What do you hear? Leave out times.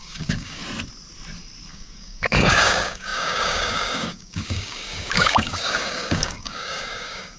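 Water splashing and sloshing at the side of a boat as a hooked catfish is hauled up to the surface on a limb line.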